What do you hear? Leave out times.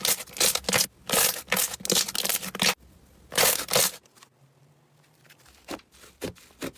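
Hands squeezing and stretching slime, with close, dense crackling and popping.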